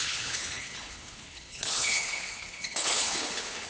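Badminton rackets striking the shuttlecock in a fast doubles rally: three sharp hits roughly a second apart, each trailing off in the echo of a large hall.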